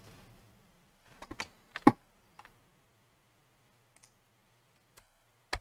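A series of sharp, irregular clicks from an HP laptop's touchpad being pressed: a quick cluster about one and a half seconds in, the loudest click about two seconds in, and two more near the end.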